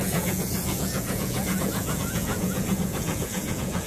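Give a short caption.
LMS Jubilee class three-cylinder 4-6-0 steam locomotive 45596 Bahamas working a train, running with hissing steam and growing steadily louder as it approaches.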